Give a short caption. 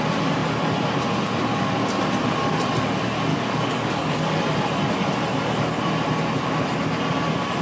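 Miniature railway locomotive running steadily along the track: engine noise mixed with the rumble of its wheels on the rails.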